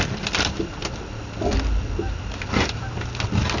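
A few sharp clicks and knocks as a catfishing rod and reel are handled and lifted out of a rod holder in a boat, over a low steady hum that comes in about a second in.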